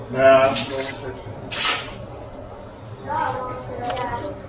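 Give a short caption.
Banana-leaf-wrapped sticky-rice parcels dropped into a pot of boiling water.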